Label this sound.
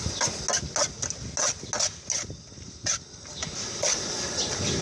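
wok spatula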